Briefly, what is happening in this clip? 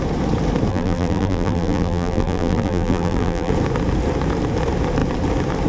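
329 cotton balls on strings, each swung by a small DC motor, striking the inside wall of a large industrial tank. Together they make a dense, steady patter like rain, strongest in the low range.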